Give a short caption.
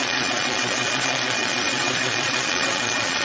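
Metal lathe running under power while its tool takes a facing cut across a steel disc: a steady machine hum and gear whine mixed with cutting noise.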